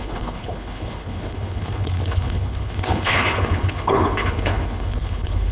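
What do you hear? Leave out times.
Graham Brothers elevator in motion.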